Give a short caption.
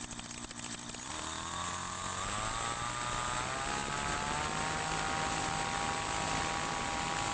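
Two-stroke engine of a Maruyama 320 brush cutter with a 38 mm bore.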